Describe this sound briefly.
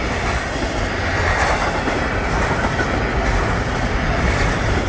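Norfolk Southern double-stack intermodal freight train passing at speed: a steady rumble of the well cars' wheels on the rails, unbroken throughout.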